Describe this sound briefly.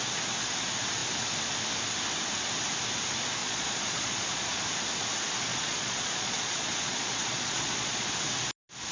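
Heavy rain falling.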